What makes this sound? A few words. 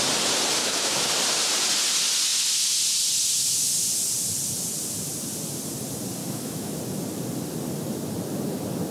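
static noise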